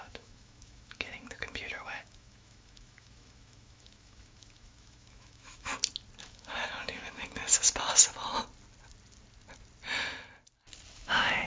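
Soft, close-miked whispering in short broken phrases, mixed with wet sounds of hands moving in bath foam and water. The sound cuts out completely for a moment about ten and a half seconds in.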